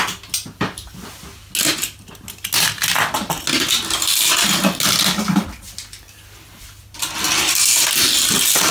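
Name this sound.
toy car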